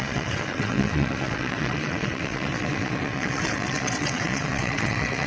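A small fishing boat's motor running steadily under way, a continuous low rumble and rush.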